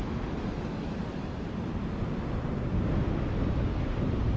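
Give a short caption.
Strong wind blowing on the microphone with a low, even rumble, mixed with surf breaking on the shore.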